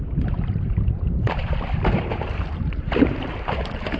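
Gaffed yellowfin tuna thrashing and splashing at the side of a kayak, over a steady rumble of wind on the microphone. The splashing starts about one and a half seconds in, with one loud splash a little after three seconds.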